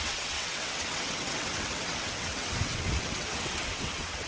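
Steady hiss of rain during a thunderstorm, with low rumbles underneath that swell about three seconds in.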